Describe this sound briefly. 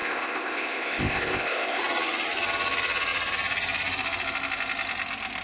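Four-blade chaff cutter running, its blades chopping dry fodder with a fast, even rattle.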